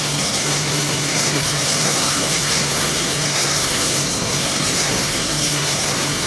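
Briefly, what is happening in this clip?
Hot-air SMD rework station blowing a steady hiss of hot air over the SSD's controller chip to reflow its solder, with a constant low hum underneath.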